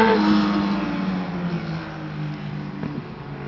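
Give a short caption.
Sport motorcycles passing at speed on a race track, their engines revving, with the pitch climbing and dropping again and again.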